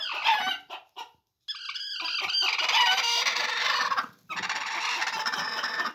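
Broody hen squawking and growling in loud, drawn-out bouts as a hand reaches under her on the nest, the protest of a sitting hen guarding what lies beneath her.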